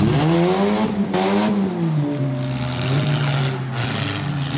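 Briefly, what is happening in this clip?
Four-cylinder demolition derby cars' engines revving hard, their pitch climbing and falling again and again, with more than one engine heard at times over a dense wash of noise.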